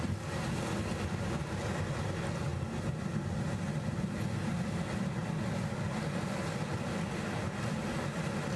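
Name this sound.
ocean waves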